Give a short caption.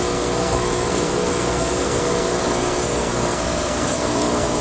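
Home-built cotton candy machine running at speed: its electric motor spinning the sugar head gives a steady hum with several held tones, over a steady hiss from the gas burner heating the head.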